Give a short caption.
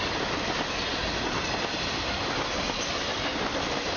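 Freight cars of a long mixed freight train rolling past close by, their wheels running on the rails in a loud, steady rumble.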